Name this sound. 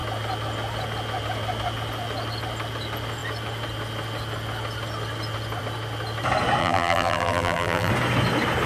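bulldozer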